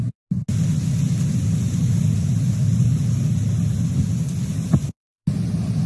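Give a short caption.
Rushing floodwater and heavy rain in a flooded street, a steady loud rumbling noise, cut off abruptly for an instant several times.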